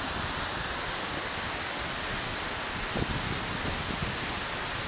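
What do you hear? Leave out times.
Waterfall rushing steadily and loudly. A few low bumps hit the microphone.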